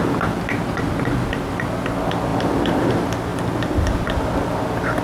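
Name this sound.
pouring oil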